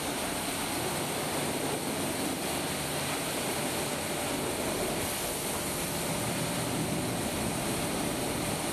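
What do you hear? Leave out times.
SRK Smart Wash automatic rollover car wash running, its rotating brushes scrubbing a car's body amid water spray and the gantry's machinery, a loud, steady rushing noise.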